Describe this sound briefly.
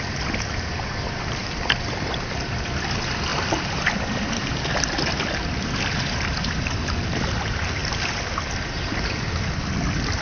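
Sea water washing over a beach of rounded pebbles: a steady wash with many small scattered clicks.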